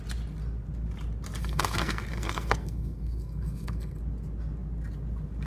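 Plastic bag of Fritos corn chips crinkling as chips are taken out, in short rustling bursts that are loudest about one and a half to two and a half seconds in.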